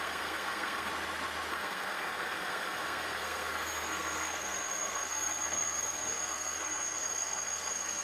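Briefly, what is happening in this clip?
KiHa 40-series diesel railcar pulling into a station, its diesel engine running over wheel-on-rail noise.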